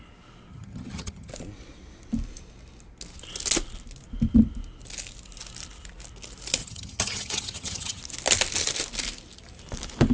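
A trading-card pack's wrapper being torn open and crinkled by hand, in irregular crackling bursts that grow densest in the last few seconds. A soft thump about four and a half seconds in.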